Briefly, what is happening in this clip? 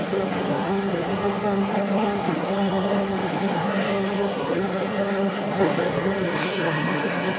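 Steady mechanical hum of an underground rail station, a low drone with fainter higher tones held at an even level.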